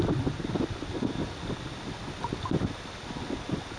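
Muffled underwater sound of a camera held submerged in shallow sea water: irregular low knocks and thumps of water moving against the camera, over a faint hiss.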